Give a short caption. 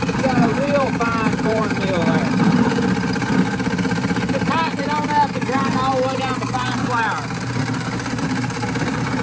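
A small 1959 Meadows Mill 8-inch stone gristmill running and grinding shelled corn into grits and fine cornmeal.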